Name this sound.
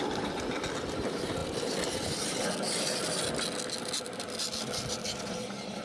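model train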